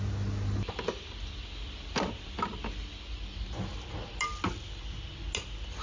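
A Samsung front-loading washing machine hums steadily as its drum turns. After about a second and a half this gives way to a rice paddle scooping cooked rice in a rice cooker's inner pot, with several sharp clicks and knocks of the paddle against the pot.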